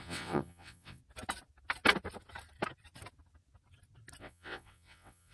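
Baling wire being worked against the steel bars of an IBC tote cage: faint, irregular clicks and rustles, busiest in the first half and thinning out after.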